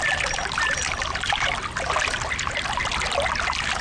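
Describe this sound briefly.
A thin stream of water trickling and splashing steadily.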